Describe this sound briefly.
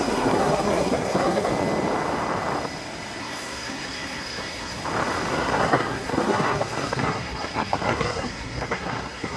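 F/A-18 fighter's twin jet engines running at taxi power: a steady rush with a thin high turbine whine that rises a little.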